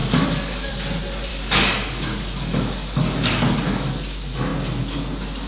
Bastendorf, Tandel, Luxemburg - Bastendorf, bio nursery
Innerhalb einer Arbeitshalle der Bio Gärtnerei "am gärtchen". Die Klänge von Menschen die Gemüse putzen und Transportboxen reinigen.
Inside a working hall of the bio nursery "am gärtchen". The sounds of people washing vegetables and cleaning transport boxes while talking.